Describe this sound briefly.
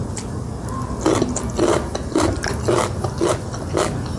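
A person chewing a mouthful of rice and taro-stem curry eaten by hand: faint, close-up wet mouth clicks and smacks.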